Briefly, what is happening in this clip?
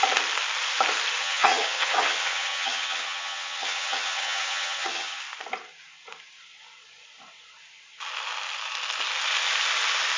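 Sliced onions and curry leaves sizzling as they fry in hot oil in a nonstick pan.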